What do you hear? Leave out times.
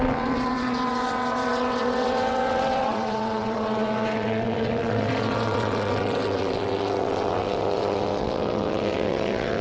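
Engines of 1960s–70s endurance racing sports cars at high revs passing on a circuit.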